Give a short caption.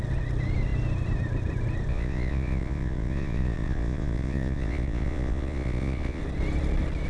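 Motorcycle engine running while riding, with air rushing past the microphone.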